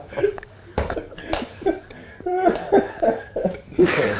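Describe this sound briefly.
Several men laughing in short, broken bursts with breathy exhalations.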